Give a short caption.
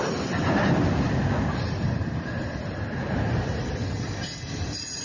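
CSX freight train of autorack cars rolling past on a curve, steel wheels squealing against the rails over the steady rumble and clatter of the cars.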